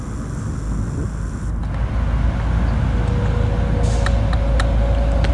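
Steady low outdoor rumble with no clear source. A faint steady hum joins it about halfway through, and light ticks begin near the end.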